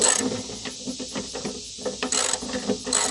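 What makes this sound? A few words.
ratchet wrench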